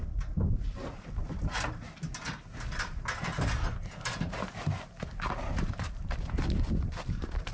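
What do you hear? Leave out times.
Draft horses shifting and walking on frozen, straw-strewn ground, irregular hoof knocks and thuds throughout, with stretches of low rumble.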